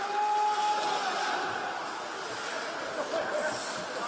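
Arena noise at an ice hockey game: steady crowd murmur, with a held tone lasting about a second near the start. A few short knocks come near the end.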